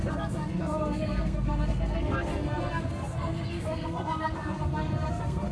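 Several women's voices chanting prayers, overlapping, with some notes held. Under them runs a steady low rumble.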